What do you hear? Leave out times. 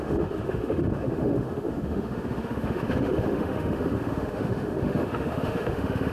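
A vehicle engine running steadily while riding, with wind rushing over the microphone.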